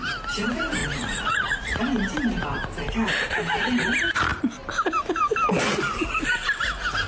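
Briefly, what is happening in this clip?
Sustained laughter, high-pitched and wavering.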